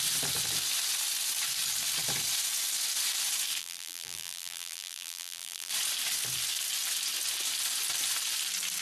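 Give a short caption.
Pork belly slices sizzling as they fry in a nonstick frying pan.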